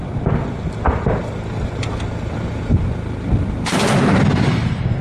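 Scattered single gunshots fired at a helicopter, then about four seconds in a louder blast of noise lasting about a second.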